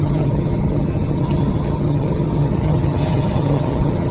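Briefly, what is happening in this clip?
Steady engine and road rumble of a moving motor vehicle, heard from inside the cabin.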